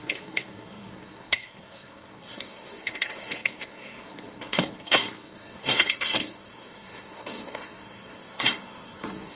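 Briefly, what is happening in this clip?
Small metal clicks and clinks of a folding steel camping gas stove being handled, its wire valve key and hinged pot-support arms moving.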